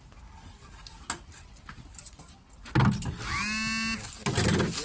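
A wooden board knocks down onto a table top about three seconds in, then gives one steady squeal as it is slid across the surface, followed by a short scrape.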